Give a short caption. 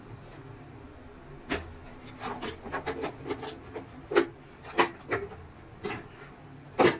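Scattered clicks, knocks and rubbing of plastic parts and wiring as a Prestige induction cooktop is handled and reassembled.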